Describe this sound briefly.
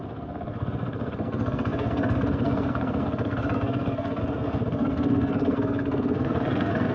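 Big adventure motorcycle engine running under way, the revs rising and falling as the throttle opens and closes.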